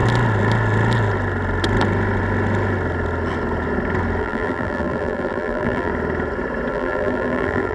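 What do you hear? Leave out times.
Quad ATV engine running steadily while riding.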